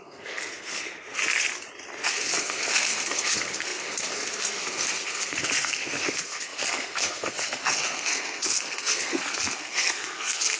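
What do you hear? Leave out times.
Rustling and crackling of leaves and branches with footsteps on dry leaf litter, a busy spread of small clicks and crunches.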